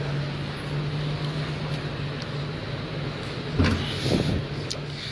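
Busy exhibition-hall ambience: a steady low hum under a haze of distant crowd noise, with a single thump about three and a half seconds in.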